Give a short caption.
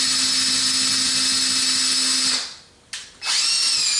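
Cordless drill with a 1/8-inch bit drilling into a small metal die, its motor giving a steady high whine.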